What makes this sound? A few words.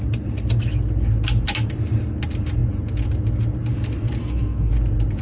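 rocker arm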